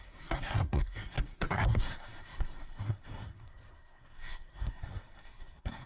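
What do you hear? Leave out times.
Close scraping, rubbing and sharp knocks of handling noise right at the microphone, as climbers shift and handle rope on the concrete tower top.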